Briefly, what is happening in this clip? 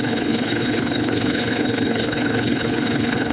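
Scratch-built Tubal Cain 'Polly' model steam engine running at a steady speed under steam, a constant, even running sound.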